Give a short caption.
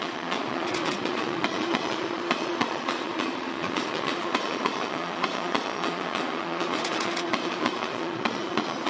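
Seven-car 115 series electric train passing, its wheels clicking over rail joints in a steady clickety-clack.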